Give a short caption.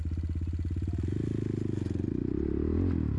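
Enduro dirt bike engine running under load on a steep hill climb, mostly steady, with the throttle dropping off and picking up again a few times.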